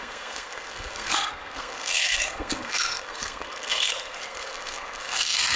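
A clear plastic garment bag crinkling in short rustling bursts as a folded suit is handled and pulled out of it. The longest stretch of crinkling comes near the end.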